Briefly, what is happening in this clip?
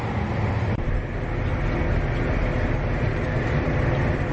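John Deere tractor engine running steadily under load, pulling an anhydrous ammonia applicator toolbar through the field, heard from the cab.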